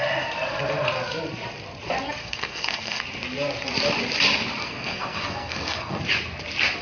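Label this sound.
rooster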